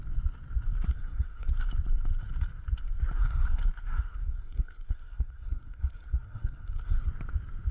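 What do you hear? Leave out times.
Downhill mountain bike riding fast over a rocky, gravelly trail, heard close up from on the bike: continuous irregular thumping and rattling from the wheels, suspension and chain striking stones, with scattered sharp clicks, a steady high buzz underneath and wind rumble.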